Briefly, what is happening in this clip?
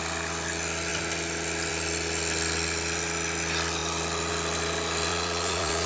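John Deere 1025R compact tractor's three-cylinder diesel running steadily under load, driving a PTO-powered King Kutter rotary tiller that churns hard clay soil.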